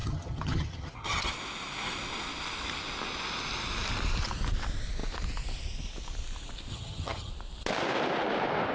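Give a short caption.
Funke Super Böller 2 firecracker.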